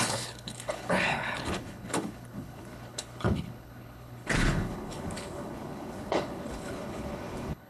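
Handling and movement noises: rustling against the camera, light jingling clicks, and one loud thud a little over halfway through.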